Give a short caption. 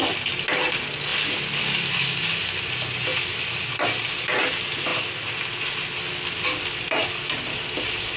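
Ground pork sizzling in hot oil in a metal wok as it sautés with garlic and onion, with a metal spoon scraping and clinking against the pan as it is stirred.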